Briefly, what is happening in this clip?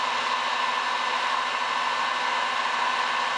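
Handheld electric heat gun running steadily, its fan blowing an even hiss of air with a faint steady whine.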